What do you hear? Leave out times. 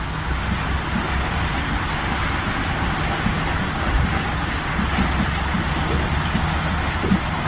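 Commercial front-loading washing machine on its wash cycle, the drum turning and tumbling the wet load with a steady low rumble.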